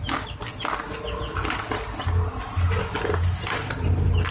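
Scissors snipping through a black plastic mailer bag, with a series of sharp snips and plastic crinkles at irregular intervals.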